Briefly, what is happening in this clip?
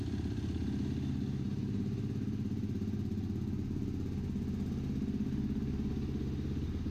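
Yamaha YFZ450R quad's single-cylinder four-stroke engine running at a steady idle, having just fired up after an oil change.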